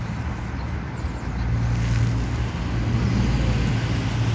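Low, steady outdoor rumble, growing louder about two seconds in.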